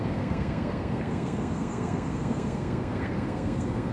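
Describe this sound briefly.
Steady low rumble of city street traffic, with buses and cars running along the road.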